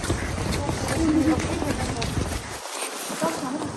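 Footsteps of several people walking on a paved path, with quiet, indistinct talking.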